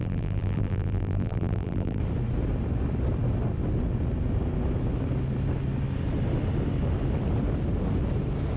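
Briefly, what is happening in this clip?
BMW S1000RR's inline-four engine running at a steady cruise, its pitch drifting only slightly, under constant wind noise on the microphone.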